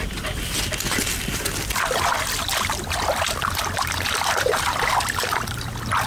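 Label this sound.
water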